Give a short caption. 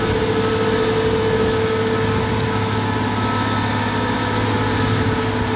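Terex mobile crane truck's diesel engine running at a steady speed: a constant low hum with a steady whine above it.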